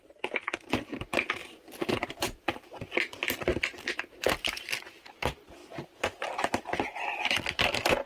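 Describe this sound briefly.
A plastic VHS clamshell case and cassette being handled.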